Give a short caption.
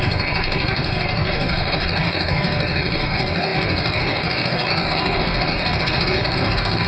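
Gilera Runner scooter engine running steadily at idle after an engine repair.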